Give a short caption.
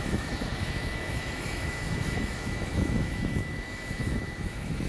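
Jet airliner taxiing at idle power: a steady high engine whine over a low, uneven rumble.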